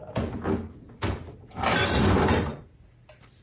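Three short knocks, then a louder scraping, rattling clatter lasting about a second, starting about one and a half seconds in.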